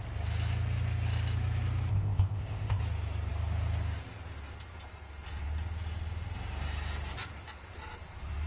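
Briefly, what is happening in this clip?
Rock-crawling buggy's engine working under load.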